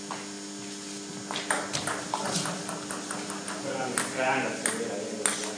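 Celluloid/plastic table tennis ball clicking off bats and the table during a rally: sharp, irregular clicks a few times a second that begin about one and a half seconds in. A steady low hum sits underneath.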